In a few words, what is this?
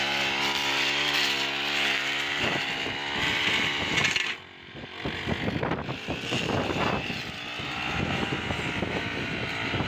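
brush cutter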